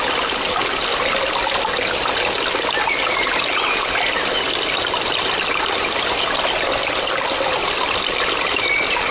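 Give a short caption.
Steady sound of running water, a stream trickling without a break.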